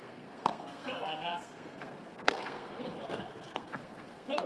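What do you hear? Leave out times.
Padel rally.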